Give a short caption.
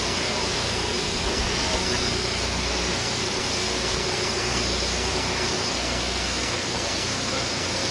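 Steady background noise of a motocross race pit area: a constant low rumble and hum, with a faint murmur of voices.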